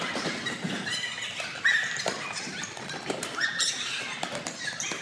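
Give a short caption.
Rubber-soled sneakers squeaking and footsteps slapping on a hardwood gym floor as students sprint back and forth.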